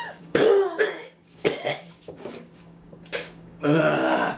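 A man coughing and gagging, a string of short harsh coughs, then a longer drawn-out noise from the throat about three and a half seconds in: a gag reaction to a food he is tasting.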